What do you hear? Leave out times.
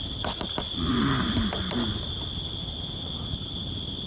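Crickets chirring steadily in a constant high trill.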